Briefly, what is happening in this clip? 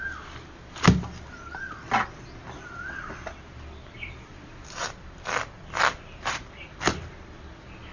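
A watermelon being cut on a bonti, a blade fixed upright on a wooden base: a run of sharp, crisp cracks, about a dozen, as the rind splits and slices come away.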